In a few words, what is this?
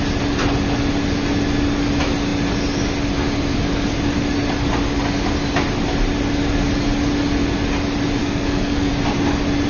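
machinery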